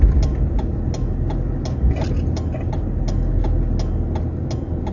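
Car's turn-signal indicator ticking steadily, about two to three ticks a second, over the low hum of the car idling, heard inside the cabin.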